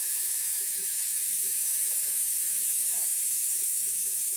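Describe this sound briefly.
Zucchini pancake batter sizzling in hot oil in a nonstick frying pan.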